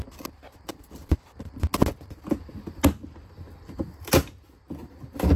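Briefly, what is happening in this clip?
Utility knife blade scoring and cutting through a thin laminated wood wall panel.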